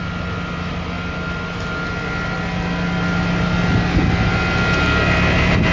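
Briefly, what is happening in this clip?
Rheem outdoor HVAC condensing unit running with a steady mechanical hum.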